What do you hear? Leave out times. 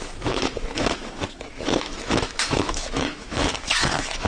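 Crushed ice being chewed, close to a lapel microphone.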